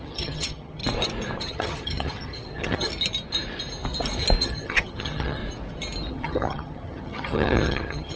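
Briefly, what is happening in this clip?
A trad climber's rack of metal gear, carabiners and protection hung on the harness, jingling and clinking irregularly as the climber moves up the rock.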